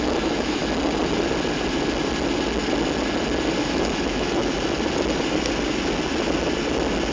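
Steady jet engine and airflow noise of a Gol Boeing 737's CFM56 turbofans, heard inside the passenger cabin during a low approach.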